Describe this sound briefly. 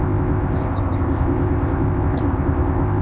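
Airliner cabin noise in flight: a steady rumble of engines and airflow.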